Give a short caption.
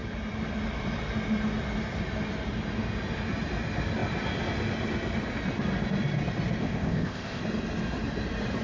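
Freight train's cars, tank cars among them, rolling past at speed: a steady rumble and clatter of steel wheels on the rails.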